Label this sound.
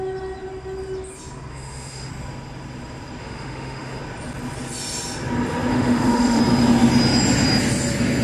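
diesel locomotive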